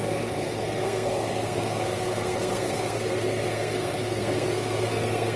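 GM diesel locomotive's engine running with a steady low drone as the train approaches at a distance, with no horn sounding.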